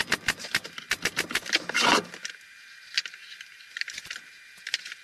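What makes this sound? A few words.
power tool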